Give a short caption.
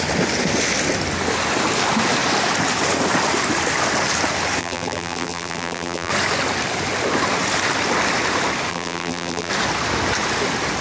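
Shallow rocky river rapids rushing steadily, with the splashing of dogs wading through the current.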